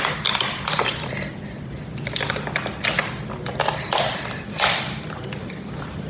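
Plastic water bottle being handled: a quick run of small clicks and crackles as its cap is twisted off, then two sharper clicks of the plastic a little past halfway.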